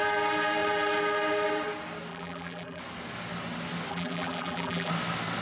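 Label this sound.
train horn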